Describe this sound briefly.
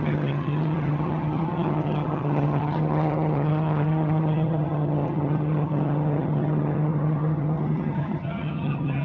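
Engines of a pack of hot rod racing cars running around a shale oval, several engine notes overlapping and rising and falling as the drivers rev and lift.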